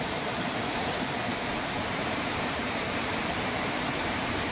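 Shallow mountain river rushing over rocks and stones: a steady, even rush of water.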